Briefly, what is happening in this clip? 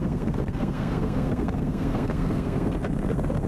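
Porsche Cayman R's flat-six engine running hard at high revs in fourth gear at full speed on track, heard from inside the cabin under heavy wind and road noise.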